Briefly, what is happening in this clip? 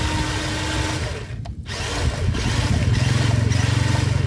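Electric motor and gearbox of a radio-controlled scale truck whining under load as it tries to drive out of mud, wheels spinning without getting traction. The motor stops and starts again several times.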